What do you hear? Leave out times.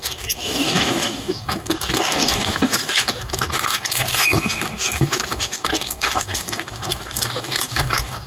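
Stiff cardboard model-kit pieces being handled: irregular clicks, taps and light clatter as sheets and parts are shuffled on a wooden table and small pieces are pressed together.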